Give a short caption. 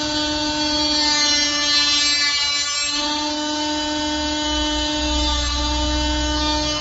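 Compact cordless angle grinder running with a steady whine.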